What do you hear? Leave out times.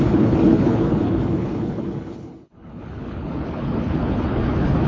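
Steady cabin noise of a Boeing 787-9 in cruise flight, the even rush of airflow and engines.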